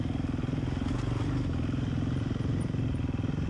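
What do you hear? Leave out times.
A dirt bike engine runs while riding a trail, its pitch rising and falling with the throttle.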